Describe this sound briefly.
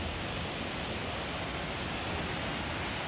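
A river in spate rushing through rocky rapids: a steady, dense rush of churning white water.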